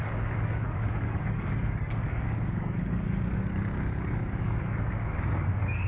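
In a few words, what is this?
motorcycle engine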